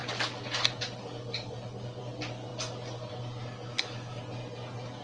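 Soldering iron and fingers handling a small amplifier circuit board: scattered light ticks and clicks, the sharpest about four seconds in, over a steady low hum.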